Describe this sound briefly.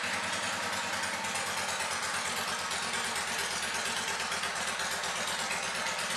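A sharp click.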